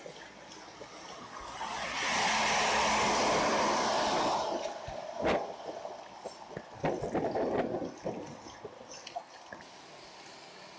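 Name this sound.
wind noise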